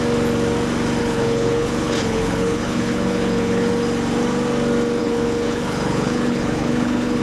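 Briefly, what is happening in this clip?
Case/David Brown 885 tractor's diesel engine running steadily, heard close up from its front loader, its pitch holding nearly constant.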